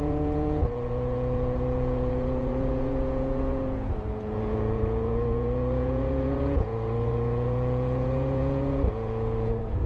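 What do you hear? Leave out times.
McLaren 765LT's twin-turbocharged V8 being driven hard.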